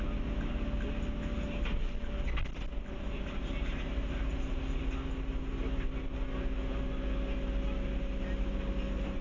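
Diesel bus engine and road noise heard from inside the passenger saloon while under way: a steady low drone with a thin whine above it, and a few short rattles about one and a half to two and a half seconds in.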